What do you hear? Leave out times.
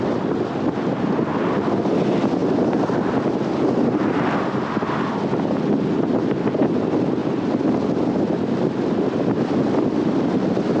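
Car driving: steady road, engine and wind noise, with a few brief swells of higher noise.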